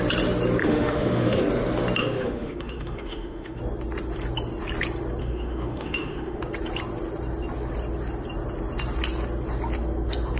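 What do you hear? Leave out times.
Scattered sharp clinks of rosy-faced lovebirds' claws and beaks against a glazed pet water bowl as they bathe, each with a brief high ring.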